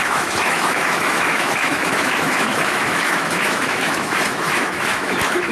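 Audience applause: many people clapping together at a steady level.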